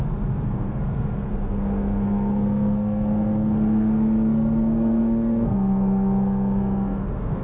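Porsche 718 GT4 RS's 4.0-litre flat-six pulling steadily under load, heard from inside the cabin. Its note climbs slowly, drops sharply on a gear change about five and a half seconds in, then holds briefly and eases off near the end.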